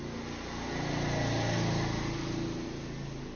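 A passing motor vehicle's engine hum, swelling to a peak about one and a half seconds in and then fading.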